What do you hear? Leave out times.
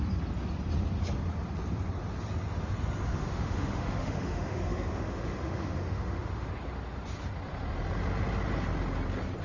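Komatsu bulldozer's diesel engine running steadily.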